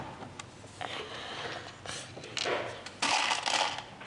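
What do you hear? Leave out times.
Small hard plastic keyboard parts clicking and clattering as mechanical switches and keycaps are handled and fitted onto a keyboard.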